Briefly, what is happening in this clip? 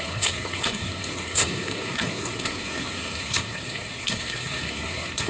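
Close-up chewing of crisp young ambarella (kedondong) fruit in spicy rujak sauce.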